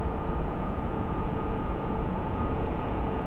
Pesch, Erkelenz, Garzweiler II - sounds from the pit
Garzweiler II, lignite mining, drones from within the pit, recorded at the western boundary (as of april 2012, things change quickly here)
(tech: SD702, Audio Technica BP4025)
Erkelenz, Germany, 3 April, 16:05